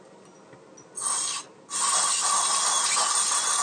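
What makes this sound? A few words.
aerosol spray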